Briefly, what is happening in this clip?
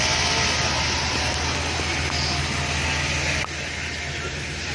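Steady low hum of an idling vehicle engine.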